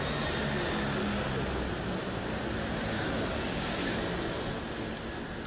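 City street traffic noise: a steady wash of passing vehicles, with the low hum of an engine running close by.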